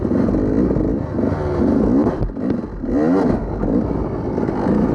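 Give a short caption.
Dirt bike engine running while ridden on a trail, the revs rising and falling with the throttle, with scattered knocks and rattles.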